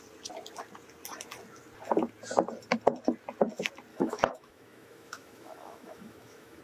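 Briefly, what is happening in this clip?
Silicone spatula folding whipped meringue into chocolate cake batter in a glass bowl: soft wet squelches and scrapes against the glass.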